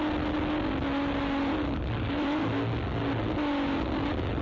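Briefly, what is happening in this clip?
Offshore racing powerboat's engines running hard, recorded on board, under a loud rushing noise.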